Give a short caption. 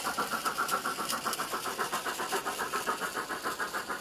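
Piko BR 24 G-scale model steam locomotive running under radio control, its MyLocosound sound card playing a steady, fast steam chuff through the loco's speaker.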